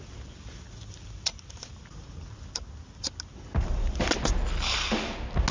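A few isolated sharp clicks of the shotgun axe's metal firing mechanism being handled. Then wind rumble on the microphone, and near the end sharp cracks as the axe is swung into the log.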